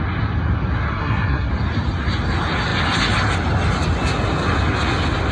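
Small business jet flying low overhead on landing approach: a steady rush of jet engine noise that grows louder about two and a half seconds in.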